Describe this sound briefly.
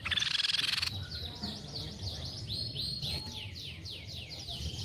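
Crescent-chested babbler (tepus pipi perak) calling.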